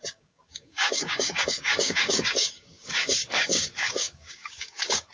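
Manual blood pressure cuff being pumped up by quick squeezes of its rubber bulb, a fast run of short, scratchy rushing sounds starting about half a second in and thinning out near the end.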